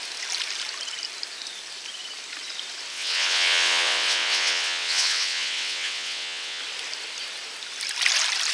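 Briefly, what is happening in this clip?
Light waves washing onto a pebble beach.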